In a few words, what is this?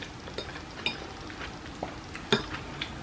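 fork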